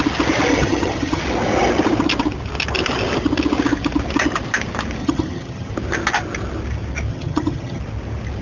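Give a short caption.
Footsteps over loose rock rubble in a mine tunnel.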